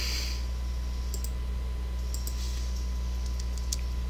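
A few faint computer-mouse clicks: one about one and a half seconds in, a couple a second later, and a small cluster near the end. Under them runs a steady low electrical hum.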